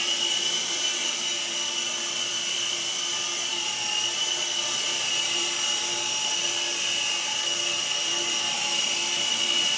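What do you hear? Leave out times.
Small toy RC helicopter (Candide Lightning) in flight, its electric rotor motors giving a steady high-pitched whine that wavers slightly in pitch as it climbs and drops.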